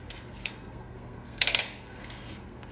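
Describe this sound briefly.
Plastic Rokenbok toy pieces being handled.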